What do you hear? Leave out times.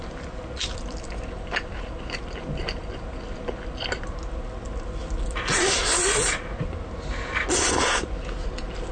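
A person slurping spicy cold bibim noodles (Ottogi Jin Bibim-myeon) and their sauce.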